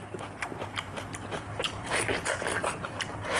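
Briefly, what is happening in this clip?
Close-up crunching and chewing of raw cucumber.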